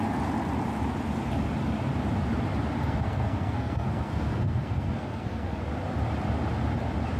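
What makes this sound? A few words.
traffic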